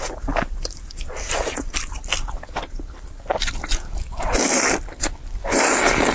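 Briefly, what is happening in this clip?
Close-miked eating of saucy fatty beef slices: wet chewing and smacking with many small clicks, broken by several longer, louder slurping sounds as the beef is sucked in.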